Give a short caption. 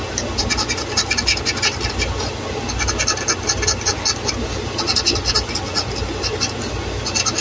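A penny scratching the coating off a scratch-off lottery ticket: short bursts of quick scraping strokes, about six, with brief pauses between them.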